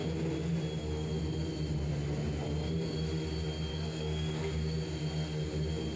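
Small multirotor drone's electric motors and propellers humming steadily, with a faint high whine that wavers slightly in pitch.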